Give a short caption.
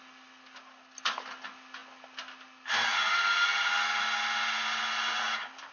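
A tow chain and its hooks clinking and rattling against the aluminum deck of a rollback tow truck as the chain is hooked to a minivan, over a faint steady hum.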